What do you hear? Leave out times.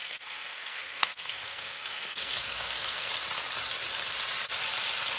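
Bone-in, skin-on chicken thighs searing in hot olive oil: a loud, steady frying sizzle that grows louder in steps as more thighs are laid in the pan.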